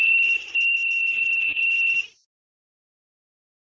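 A high, steady whistle tone heard over a voice-chat connection, lasting a little over two seconds with a brief dip near the start, then cutting off suddenly.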